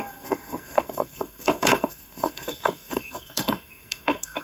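Screwdriver backing out a screw that holds a motorcycle's stepper motor (idle air control valve) to its throttle-body housing: a string of faint, irregular small clicks and creaks.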